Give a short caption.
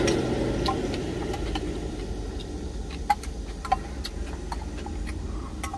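A wooden spoon clicking and scraping now and then against a small stainless steel bowl, over a steady low hum.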